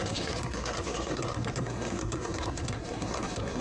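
Chain drive of a Grimme potato harvester running, with a fast, irregular clatter of sharp knocks over a low steady hum. The chain tensioner has play and knocks against its tensioning bolt, which is bent and can no longer be tightened.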